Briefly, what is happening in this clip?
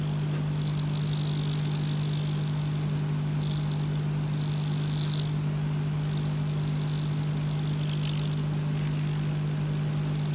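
Hot-air rework station heating a phone circuit board from underneath to reflow the solder for a new charging socket: a steady low hum from its blower, with a higher hiss that comes and goes.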